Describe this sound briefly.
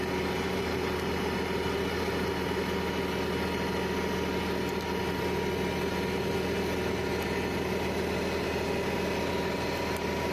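Komatsu GD535-5 motor grader's diesel engine running steadily, with a faint steady high whine alongside.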